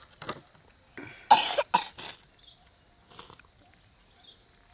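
A person coughing three times in quick succession, about one and a half seconds in.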